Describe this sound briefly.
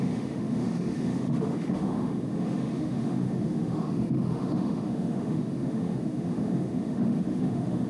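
Cabin noise inside a Southern Class 377 Electrostar electric multiple unit pulling out of a station: a steady low rumble of the train running on the rails, with occasional sharp knocks.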